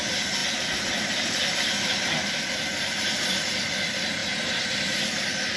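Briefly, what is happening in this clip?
Engine-driven machinery running with a steady, unchanging drone.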